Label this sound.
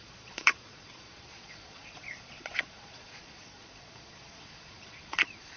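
metal plate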